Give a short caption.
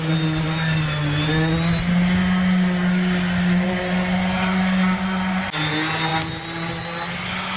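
Electric random orbital sander running steadily on a boat's painted hull, a motor hum with a high whine, sanding the topside paint.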